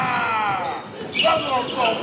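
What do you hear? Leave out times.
Basketball game sound in a gym hall.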